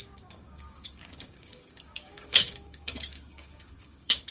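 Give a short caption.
Clicks, taps and small metal clinks of a hand tool working on the fittings of a Makita slide compound miter saw while its rubber chip guard is unfastened and taken off. The clicks come irregularly, a few sharper ones standing out.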